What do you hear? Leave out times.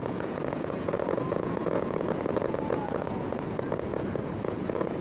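Fireworks crackling.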